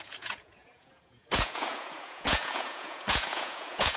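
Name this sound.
gunshots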